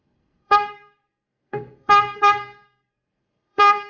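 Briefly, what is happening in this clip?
Bosch H3F snail-type electric car horn sounding in five short honks, one steady note each, as its wire is tapped against a car battery terminal.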